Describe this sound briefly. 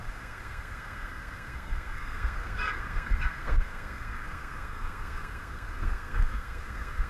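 Bicycle ride heard from a bike-mounted camera: steady wind rumble on the microphone and rolling road noise.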